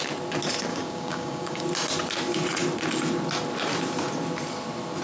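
Hands handling a small white plastic device wrapped in protective film: faint rustling with a few sparse, short clicks and taps, the sharpest about two to three seconds in.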